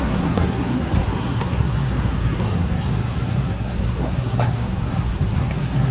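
Steady low rumble of roadside traffic, with a few faint short clicks over it.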